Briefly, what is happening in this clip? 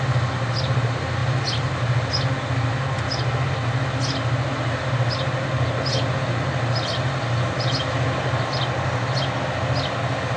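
Diesel-electric locomotives of a loaded iron-ore train running with a steady low drone that slowly fades as the train draws away.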